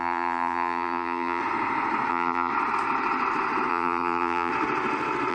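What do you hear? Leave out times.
Radio-controlled King Hauler semi truck running with a steady drive noise.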